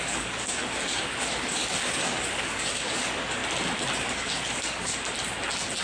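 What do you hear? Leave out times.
Steady rain: an even hiss with many small, scattered drop ticks.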